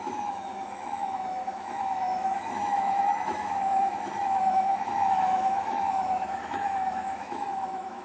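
Sharp EMS80 stand mixer running with its whisk in the stainless steel bowl: a steady motor whine that wavers slightly in pitch about once a second.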